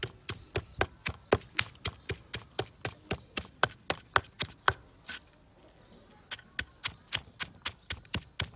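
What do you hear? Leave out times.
Wooden pestle pounding salt and chili in a stone mortar.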